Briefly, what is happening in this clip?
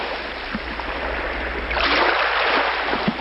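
Sea waves washing onto a beach.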